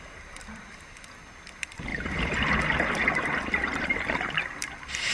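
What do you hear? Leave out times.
Scuba diver breathing through a regulator, slow and even.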